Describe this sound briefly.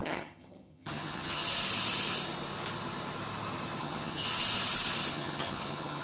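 A sharp knock.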